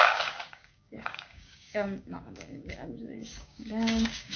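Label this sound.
crystal stones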